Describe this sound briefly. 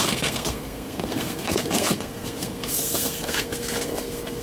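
Paper and card packaging handled close to the microphone.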